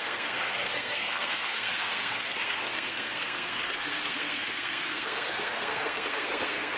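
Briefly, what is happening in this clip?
Hornby Eurostar model train running around a layout: a steady whirring rattle of its motor and wheels on the track.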